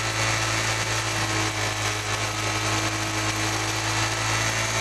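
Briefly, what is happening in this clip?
Honda Dream Yuga's 110 cc single-cylinder four-stroke engine running steadily at idle during a carburettor mileage setting.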